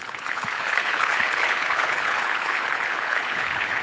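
Audience applauding in a large hall, the clapping swelling up over the first half second and then holding steady.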